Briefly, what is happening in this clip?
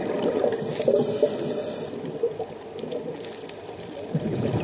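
Scuba diver breathing through a regulator, five breaths.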